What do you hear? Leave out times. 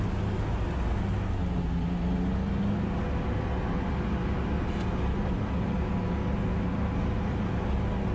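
Sherp amphibious ATV's diesel engine running steadily under way, heard from inside the cab.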